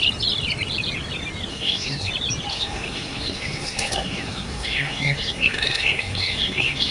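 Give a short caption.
Many small birds chirping continuously, with short high calls overlapping one another and no pause.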